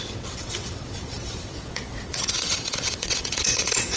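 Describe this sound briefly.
Utility knife blade shaving and scraping a small wooden lure blank by hand, in bursts of short cutting strokes separated by brief pauses, with a few sharp clicks.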